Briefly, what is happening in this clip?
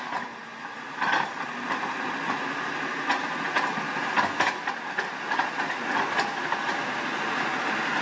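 Heavy dump trucks driving past with diesel engine noise that swells and fades as they pass. Clusters of sharp metallic clanks and rattles come in three spells.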